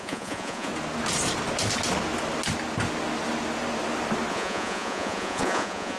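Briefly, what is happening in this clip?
Wooden wall framing being pulled and knocked loose by hand: a string of irregular sharp knocks and cracks of wood over the steady hum of a box fan.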